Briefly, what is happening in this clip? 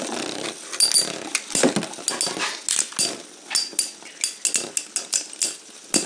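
Two metal-wheeled Beyblade spinning tops launched into a plastic stadium, scraping and whirring across the floor and clashing, with many sharp metallic clacks throughout.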